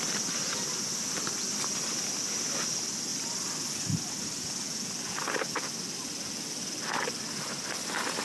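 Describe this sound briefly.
Insects buzzing in a steady high hum.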